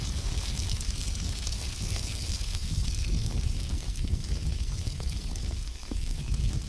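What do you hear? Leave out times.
Small shallow stream running and trickling over stones in a steady babble, with a low rumble underneath.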